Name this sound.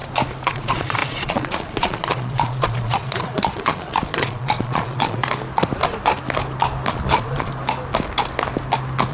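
hooves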